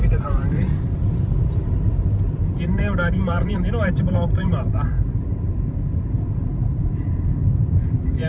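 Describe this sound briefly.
Loud, steady low rumble of a car's engine and tyres on the road, heard from inside the moving car's cabin.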